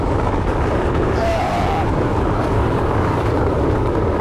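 Steady rumbling road noise as a wheeled couch is towed across asphalt behind a Ford Ranger pickup, its wheels rolling and the truck running.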